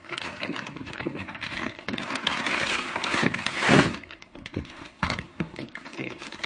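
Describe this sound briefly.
A cardboard box being opened, with scattered knocks and taps.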